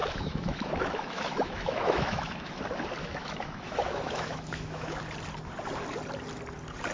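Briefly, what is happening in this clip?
Wind buffeting the microphone in gusts, with scattered knocks and rustles.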